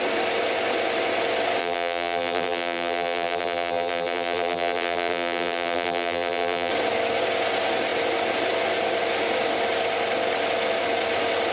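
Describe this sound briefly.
Bernardo P 600 G lathe running under load while a parting-off blade in a rear toolpost cuts steadily through a spinning steel bar, with no squeal, chatter or rattle: a clean, stable parting cut.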